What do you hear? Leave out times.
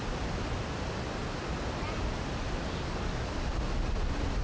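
Steady outdoor rushing noise.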